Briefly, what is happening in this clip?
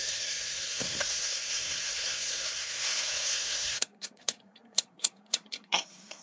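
Chunks of meat sizzling in a stainless-steel saucepan on an electric hob, turned with tongs that click and scrape against the pot.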